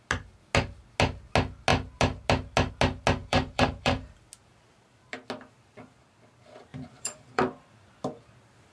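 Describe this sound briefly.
A mallet striking a steel design stamp on a metal earring blank laid on a steel bench block.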